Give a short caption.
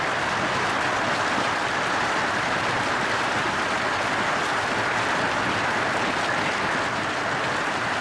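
Hailstones mixed with heavy rain pelting a timber deck and garden: a dense, steady clatter of countless small impacts.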